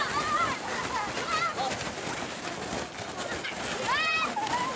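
Children's voices shouting and calling out, with one high, drawn-out shout about three and a half seconds in, over a steady background noise.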